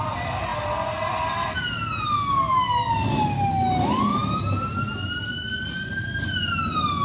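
Fire truck siren giving one wail: it starts suddenly, falls in pitch, climbs back up, then cuts off abruptly. A low rumble and crowd din run underneath.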